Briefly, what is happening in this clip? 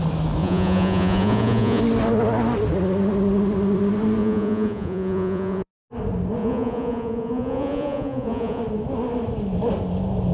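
Rally car engines revving hard and shifting through the gears as they approach on a dirt forest stage, the engine pitch rising and falling and getting louder.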